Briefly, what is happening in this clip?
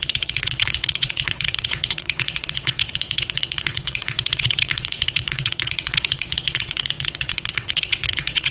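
Fast, continuous typing on an Adamas by RAE custom mechanical keyboard: stock V2u switches in an aluminium plate, gasket/top-mount, no foam, with GMK Serika ABS keycaps.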